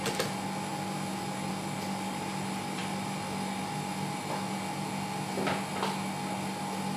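Steady mechanical hum of a running fan, with a light click near the start and two more near the end as a kitchen cupboard is handled.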